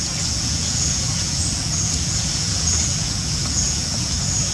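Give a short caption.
Outdoor ambience: a steady, high-pitched drone that pulses at regular intervals, like insects, over a low rumble, with a few faint clicks.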